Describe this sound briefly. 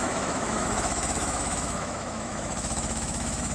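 An Escorts diesel tractor about fifty years old, its engine running steadily under load as it pulls a disc harrow through dry soil.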